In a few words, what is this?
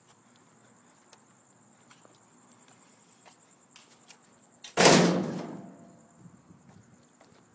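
smashing object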